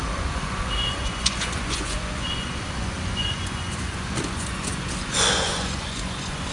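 Steady low background rumble with a few faint, short high chirps. Hands press and rustle loose potting soil, with one brief rustle about five seconds in.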